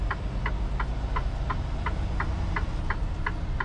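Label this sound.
turn signal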